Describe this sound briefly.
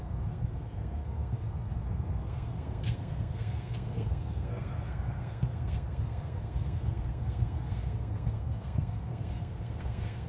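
Steady low rumble of an ITX-Saemaeul electric multiple unit's running gear, heard inside the passenger car as the train rolls along a station platform, with a few faint light clicks.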